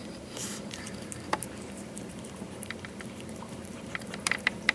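Cat eating pieces of potato: small clicking chews that come quickly in a run near the end.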